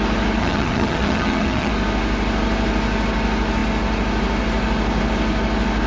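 Steady background hiss and electrical hum with no other sound: the noise floor of a 1970s television recording.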